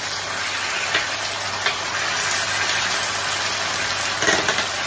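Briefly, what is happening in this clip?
Salmon fillets in sweet chilli sauce sizzling steadily in a pan as the sauce cooks down. A metal spoon clicks against the pan now and then as the sauce is spooned over the fish.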